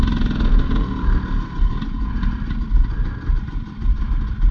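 Dirt bike engines idling while the bikes stand still, an uneven low rumble.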